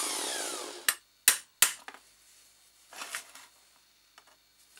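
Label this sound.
power tool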